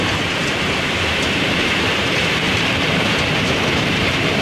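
Boeing 777 landing rollout heard from the flight deck: a steady roar of the engines in reverse thrust over the rumble of the wheels on the runway, slowly growing louder.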